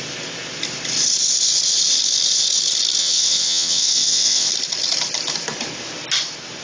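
Industrial belt sander running with a steady low hum. About one and a half seconds in, a thumbnail is held against the moving belt, giving a loud high hiss for about three seconds that breaks into crackling and fades. There is a single sharp click near the end.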